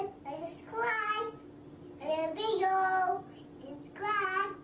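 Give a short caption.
A young girl singing in short phrases with pauses between them.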